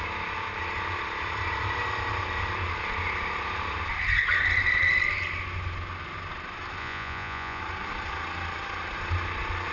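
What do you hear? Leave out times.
Go-kart engine running under way, heard from the kart itself.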